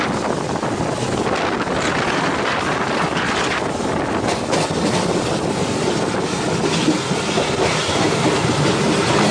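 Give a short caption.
Passenger coaches of a moving express train running over the rails, heard from an open coach doorway: a steady rumble with continual wheel clatter over the track.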